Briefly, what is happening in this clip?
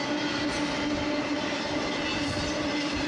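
BNSF double-stack intermodal freight cars rolling past: a steady rumble of steel wheels on rail with a steady drone underneath.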